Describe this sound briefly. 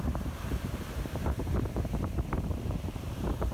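Wind buffeting the microphone in loud, uneven gusts over the hiss of ocean surf breaking and washing up the beach.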